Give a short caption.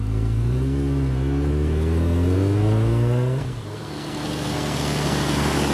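Sport motorcycle engine revving.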